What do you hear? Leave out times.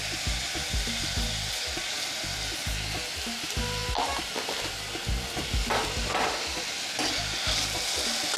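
Sliced onions sizzling as they fry in a pressure cooker pan.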